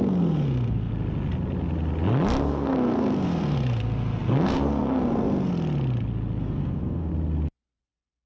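Dodge Charger's 392 (6.4-litre) Hemi V8 through a loud aftermarket exhaust, blipped twice from idle. Each rev climbs quickly and drops slowly back to a rumbling idle. The sound cuts off suddenly near the end.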